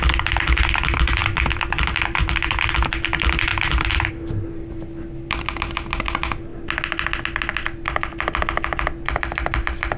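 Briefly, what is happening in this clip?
Typing on a Glacier 80 mechanical keyboard fitted with lubed, filmed Black Cherry Pie linear switches, a POM plate, PE foam and a tape mod, under GMK keycaps.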